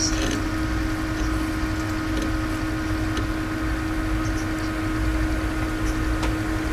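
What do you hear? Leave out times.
Steady room tone: a constant electrical hum with a low rumble underneath and faint scattered ticks.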